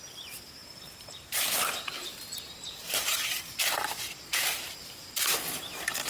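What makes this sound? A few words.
shovel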